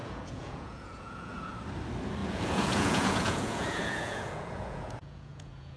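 Intamin steel roller coaster train rushing past overhead: a swelling roar of wheels on the track that peaks about halfway through, with riders' screams rising over it. It cuts off suddenly near the end, leaving a low hum.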